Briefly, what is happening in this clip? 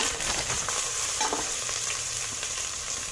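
Sliced onions dropped into hot oil in a stainless steel pot, sizzling at once as they start to fry, with a metal spoon stirring and scraping them against the pot.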